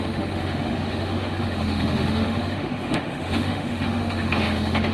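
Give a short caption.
Manitou backhoe loader's diesel engine running steadily while the backhoe digs, swelling and easing as the arm works. Several sharp knocks sound from the digging.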